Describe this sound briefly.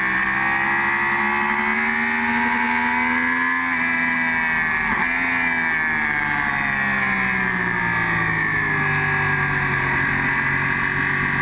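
Sport motorcycle engine running hard on a race track, heard from a camera mounted on the bike. Its pitch climbs and falls again and again, with sudden steps as gears change, over a steady rush of wind.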